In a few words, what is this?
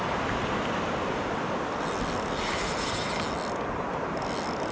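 fishing reel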